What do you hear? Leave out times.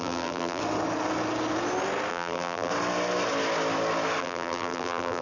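Drag race cars accelerating hard down the strip after launch. Engine pitch climbs, drops back at each gear change and climbs again several times, the sound staying loud throughout.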